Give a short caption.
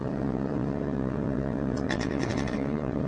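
A scratch-off lottery ticket's coating scraped off with a hand-held scratcher tool.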